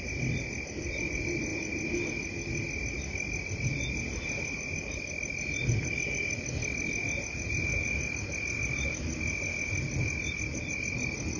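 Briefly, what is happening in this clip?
Crickets and other night insects trilling steadily, several high continuous tones layered together, over a faint low rumble.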